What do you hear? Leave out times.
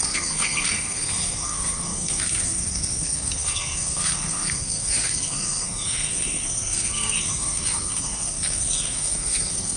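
Outdoor garden ambience: a steady high-pitched insect drone with scattered faint bird chirps. A few short sharp clicks.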